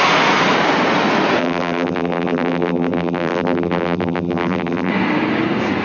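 Jet noise from a formation of Hawk Mk 132 jet trainers flying past, a steady roar that slowly fades as they move away.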